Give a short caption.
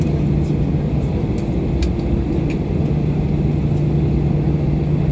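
Jet airliner's engines heard from inside the cabin as the plane rolls along the runway: a steady hum with a constant low drone, at an even level, with a few faint clicks.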